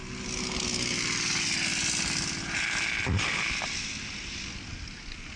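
Racing go-karts with Briggs & Stratton World Formula four-stroke engines passing on the track, the engine sound swelling about half a second in and fading away over the last couple of seconds. A single thump about halfway through.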